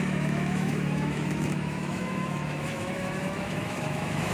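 Steady running noise of a small moving vehicle, heard from on board: a low motor hum with road and wind noise. The hum eases off about halfway through.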